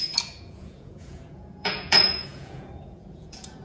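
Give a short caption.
Small glass bowls clinking against each other and the tabletop as they are handled.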